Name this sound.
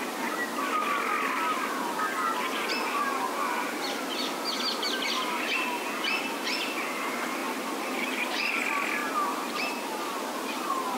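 birds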